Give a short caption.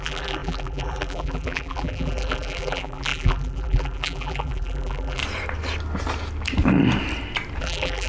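Close-miked chewing and crunching of vegetables and rice eaten by hand, with many small wet mouth clicks over a steady low hum.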